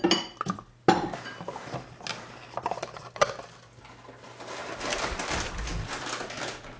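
Ceramic dishes clinking as granola is tipped from a small cup into a ceramic bowl, with one sharp clink about half a second in, followed by a stretch of rustling and handling noise.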